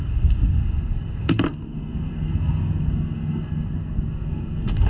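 Wind buffeting the microphone, with a sharp knock and a brief ring about one and a half seconds in, and another knock near the end. Once the wind eases, a faint steady low hum is left underneath.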